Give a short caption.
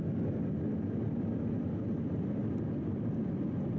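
Steady cabin noise inside an Airbus A319 climbing out after takeoff: an even, low rush of jet engine and airflow noise with no change in level.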